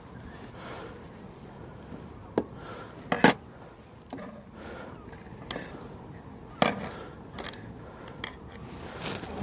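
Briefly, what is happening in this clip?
Scattered clicks, knocks and scrapes of hand tools working on a sailboat's guardrail fittings at a stanchion base, as the guardrail lashing is undone. A few sharper knocks stand out.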